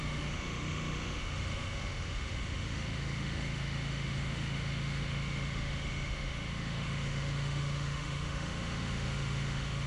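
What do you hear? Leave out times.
Motorcycle engine running steadily at low, town-road speed, its note drifting slightly up and down, with wind and road noise over it.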